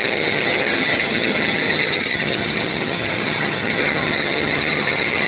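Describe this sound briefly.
Crawler bulldozer working: steady engine and track noise.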